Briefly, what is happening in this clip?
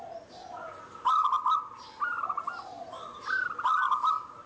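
Zebra dove (local perkutut) singing.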